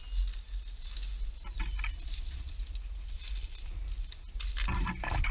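Footsteps crunching through dry leaf litter and brush, with twigs and branches rustling and scraping against clothing and a gloved hand, in irregular clusters that are loudest a little after four and a half seconds in, over a steady low rumble on the microphone.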